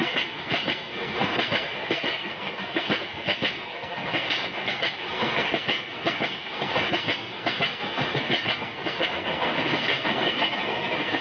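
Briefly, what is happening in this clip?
Two loud horn blasts from an approaching Alco-based WDM-3D diesel locomotive.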